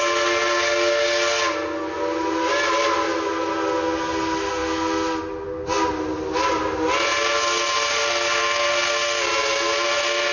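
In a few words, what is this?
steam whistle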